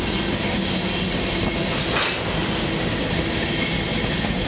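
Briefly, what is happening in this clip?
Freight train running along the line, heard from on board a car: a loud, steady rumble and roar of steel wheels on rail.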